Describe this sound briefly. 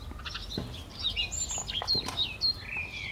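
Small birds chirping throughout.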